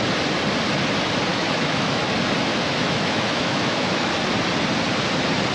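Muddy floodwater of a flash-flooding stream rushing and cascading over an eroded bank, a loud, steady rush of water.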